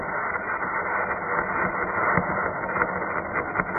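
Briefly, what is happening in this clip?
A cordless drill spinning a wire-wheel brush against aluminum trailer welds, with a steady high whine.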